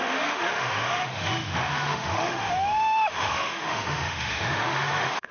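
Monster truck engines revving hard under load as two trucks race up a dirt hill, the engine note rising and falling. It cuts off abruptly near the end.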